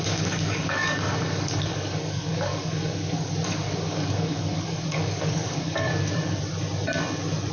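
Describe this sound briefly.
Marinated chicken pieces frying in hot oil in a metal kadai with a light, steady sizzle, over a steady low hum. A slotted metal ladle clinks and scrapes against the pan a few times as the crisp pieces are lifted out.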